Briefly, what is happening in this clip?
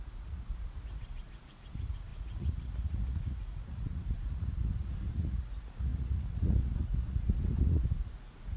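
Wind buffeting the microphone as it moves outdoors: a gusty low rumble that rises and falls in uneven swells.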